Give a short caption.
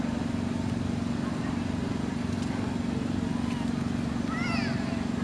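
A small engine runs steadily with a constant low hum.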